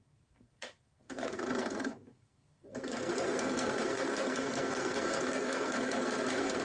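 Domestic electric sewing machine stitching a seam through patchwork cotton: a click about half a second in, a short run of stitching, then a longer steady run of rapid, even needle strokes from about two and a half seconds in that stops shortly before the end.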